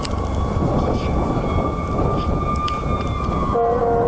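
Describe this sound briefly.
Fire engine siren wailing, sliding slowly up and down in pitch.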